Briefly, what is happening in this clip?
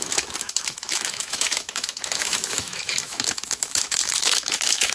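Clear plastic shrink-wrap crinkling and crackling as hands grip and turn over a wrapped cardboard ration box.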